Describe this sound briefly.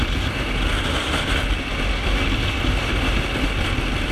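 Kawasaki Ninja 650's parallel-twin engine running at a steady highway cruise, mixed with constant wind rush over the microphone.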